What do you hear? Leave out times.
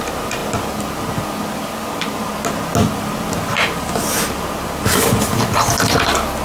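Small plastic Lego plates being handled and pressed together on a wooden tabletop: scattered sharp clicks and short bursts of light rattling, with a few louder snaps.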